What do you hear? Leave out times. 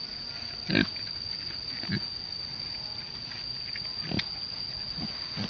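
Pig grunting.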